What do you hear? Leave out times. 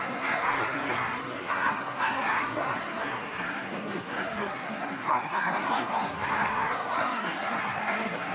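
Crowd chatter in a dog show hall.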